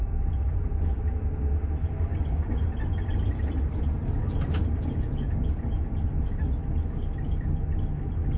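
Cab of a Tatra T6 tram on the move: a loud steady running rumble with constant rattling, clinking and squeaking from the loose cab doors.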